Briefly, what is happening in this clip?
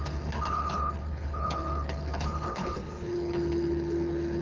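Cat mini excavator's diesel engine and hydraulics running under load as the bucket digs, with a steady hydraulic whine that drops out and comes back, and sharp knocks of the bucket in dirt and rock.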